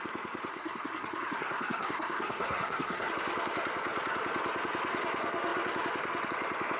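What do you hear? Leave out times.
Small single-cylinder engine of a walk-behind power weeder running steadily while the machine is driven along under clutch and gear.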